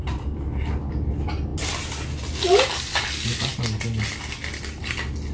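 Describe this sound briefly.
Hard plastic parts of a toy RC monster truck clattering and clicking as its body pieces are handled and fitted by hand.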